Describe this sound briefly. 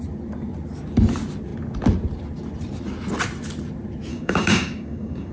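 Handling noises from an Apple Pencil Pro, its cardboard box and an iPad on a desk: scattered light clicks and knocks.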